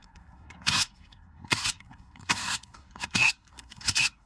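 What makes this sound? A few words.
impact driver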